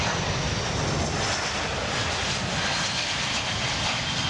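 Boeing C-17 Globemaster III's four turbofan jet engines: a steady, loud jet noise.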